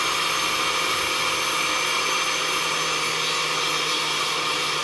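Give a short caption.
An electric motor running steadily with a high whine.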